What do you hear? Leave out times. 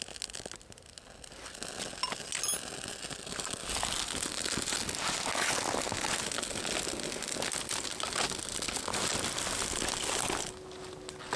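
Dry birch bark being torn and crinkled as fire tinder, with ferro-rod strikes throwing sparks into it: a dense run of sharp crackles and rustles.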